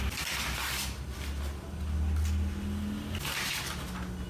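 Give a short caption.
Paper cutouts being handled and set down on a fabric mat.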